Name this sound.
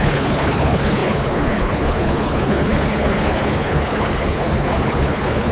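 sea waves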